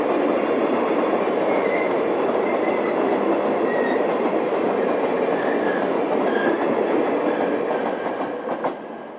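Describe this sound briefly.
Iwate Kaihatsu Railway limestone freight train of hopper wagons rolling past at close range, a loud steady noise of wheels running on the rails.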